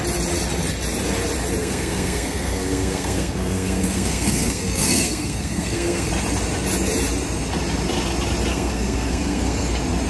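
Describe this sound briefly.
Freight train of tank cars rolling slowly past: steel wheels running steadily on the rails, with a few clacks at the rail joints.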